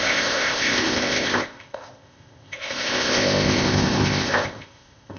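Sewing machine stitching a straight seam along a zipper edge, running in two spells: it stops about one and a half seconds in, starts again about a second later, and stops again near the end.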